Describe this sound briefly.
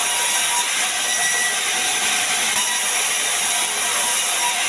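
Large band sawmill running, its blade ripping lengthwise through a timber plank fed in by hand: a steady, loud, high hiss with short faint whining tones that come and go.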